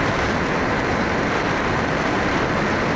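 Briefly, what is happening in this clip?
Steady rushing wind noise on the microphone of a small airborne camera moving at speed.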